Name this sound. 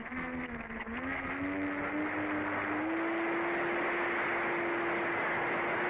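RC plane motor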